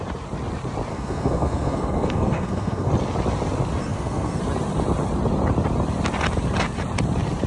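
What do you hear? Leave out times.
Motorbike riding through city traffic: engine and road noise with wind rumble on the microphone.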